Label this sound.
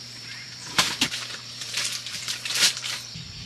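rustling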